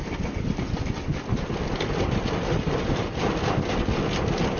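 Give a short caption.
Rotating brushes of an automatic car wash scrubbing a car's windshield under water spray, heard from inside the car: a steady rumbling swish that grows gradually louder.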